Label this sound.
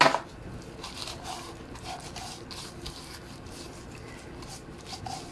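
hand rubbing fish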